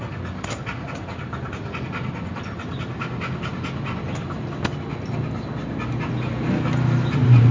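Oxy-acetylene torch flame hissing steadily while it heats a broken aluminum welding-machine coil and aluminum filler rod for brazing, with a few short sharp clicks; a low hum swells near the end.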